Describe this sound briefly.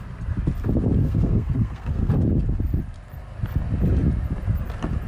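Gusty wind rumbling on the microphone in irregular surges, over a Toyota 4Runner crawling slowly up slickrock ledges, with scattered knocks and crunches from its tyres on rock.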